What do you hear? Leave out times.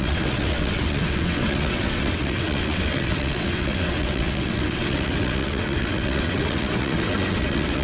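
CSX coal train's open-top coal cars rolling past.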